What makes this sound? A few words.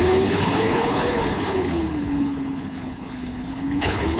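garbage truck engine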